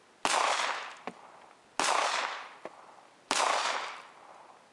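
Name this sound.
gunshot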